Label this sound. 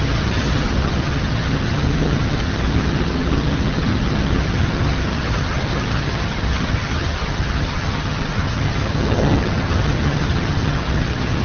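thunderstorm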